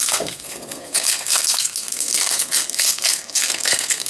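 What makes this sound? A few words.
foil wrapper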